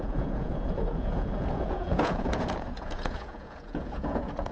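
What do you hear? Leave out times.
Loud rumbling and rattling inside a rally car's cabin during a crash.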